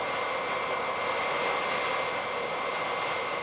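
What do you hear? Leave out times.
Boeing 707's Pratt & Whitney JT3D turbofan engines running at low power as the jet taxis: a steady high whine over a constant rushing roar.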